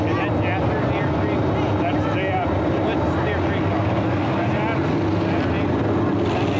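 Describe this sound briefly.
A field of IMCA Sport Mod dirt-track race cars running their V8 engines hard at racing speed as the pack passes. The engine noise is loud and continuous, with many engines layered and rising and falling in pitch as cars go by.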